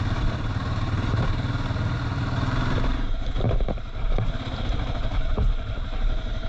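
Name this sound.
motorcycle engine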